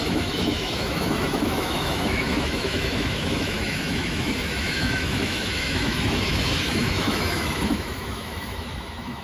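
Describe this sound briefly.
A dual-system EP20 electric locomotive passes close by at speed.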